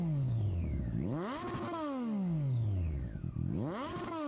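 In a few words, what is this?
motorcycle engine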